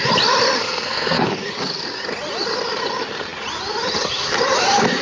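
Radio-controlled monster trucks racing on a dirt track: motors whining up and down over tyre and dirt noise. There are two sharp thumps, about a second in and near the end, as trucks land off jumps.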